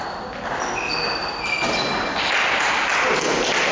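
Table tennis rally: a celluloid ball struck back and forth between rubber paddles and bouncing on the table, several sharp clicks about every half second, each with a short high ping. From about halfway through, a louder even hiss of hall noise rises over the strokes.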